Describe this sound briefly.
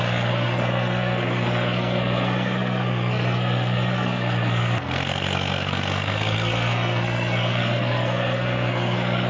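Tractor engine running steadily at a low pitch. Its note drops and picks back up a few times.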